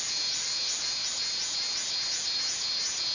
種瓜坑溪, 南投縣埔里鎮 - For downstream valley
Cicada sounds, Bird sounds, stream, For downstream valley
Zoom H2n MS+XY